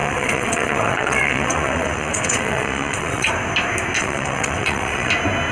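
Hot deep-frying oil in a kadai sizzling around a small test piece of dough, with irregular sharp ticks and pops. The rising bubbles are the sign that the oil is hot enough to fry.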